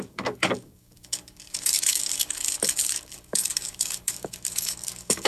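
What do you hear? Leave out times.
Clinking and rattling of a manual wheelchair's metal frame and wheels as it is sat in and pushed across a wooden floor, mixed with rustling of a blanket, in irregular clusters of clicks over a faint steady hum.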